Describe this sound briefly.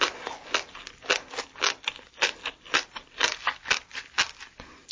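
Close-miked chewing of steamed Pacific spiny lumpsucker roe.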